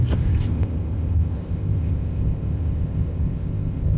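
Steady low rumble of a moving car heard from inside its cabin: engine and road noise. It grows louder about four seconds in.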